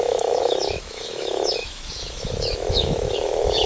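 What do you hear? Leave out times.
A breeding chorus of many common frogs: a continuous, pulsing low croaking from males calling during spawning. Quick high chirps run steadily over the chorus.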